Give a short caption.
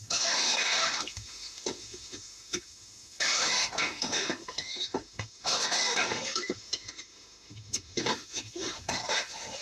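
A metal utensil scrapes and clanks in a steel cooking pot as raw chicken pieces are stirred into a thick masala with potatoes, in several separate bursts.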